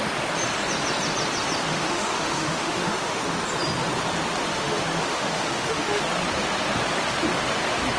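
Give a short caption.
The River Ffyddion rushing over rocks in a steady, even wash of water noise, growing a little louder as the stream comes closer.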